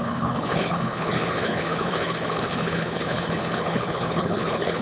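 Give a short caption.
Stick welding with 3/16-inch 6013 rods.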